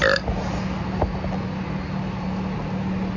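A man's short burp just after the start, over a steady low hum.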